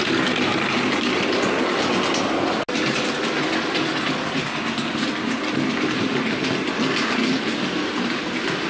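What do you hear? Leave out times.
Hornby OO gauge model steam locomotives and their coaches running on the layout's track: a steady whirr of motors and wheels with light clicking over the rail joints and points.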